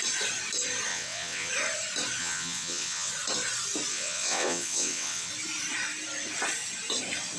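A spatula scraping and knocking against a metal wok while pork and vegetables are stir-fried, with irregular sharp clinks over a steady sizzle.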